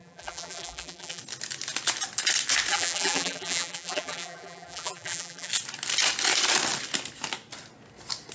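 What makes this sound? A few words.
card pack wrapper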